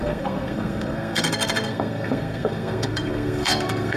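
Metal cups clinking against each other as they are tossed and caught: a quick run of ringing clinks about one and a half seconds in, then one sharp, louder clink near the end.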